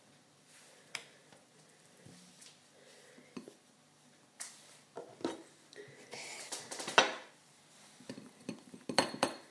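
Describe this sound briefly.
Kitchen knife knocking on a wooden cutting board while slicing tomatoes, with light clinks of slices being laid on a plate.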